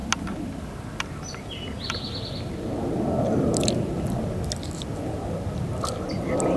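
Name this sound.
birds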